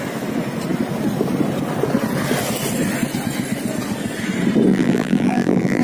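Busy street ambience: indistinct chatter of a crowd mixed with traffic noise from passing motorbikes and other vehicles.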